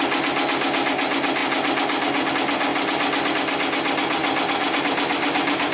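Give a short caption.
HIGHTEX 75008 heavy-duty programmable pattern sewing machine running steadily, its needle stitching fast and evenly through layered red webbing strap held in the clamp frame.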